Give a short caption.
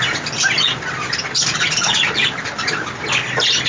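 Birds chirping with many short, high calls, scattered and irregular.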